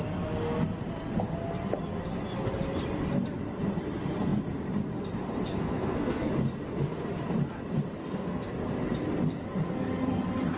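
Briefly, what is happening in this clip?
A 16-car MEMU electric multiple unit accelerating past at close range: its wheels rumble steadily and click over the rail joints.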